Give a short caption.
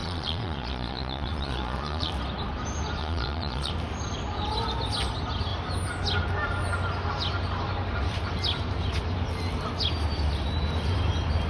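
Small birds chirping over and over.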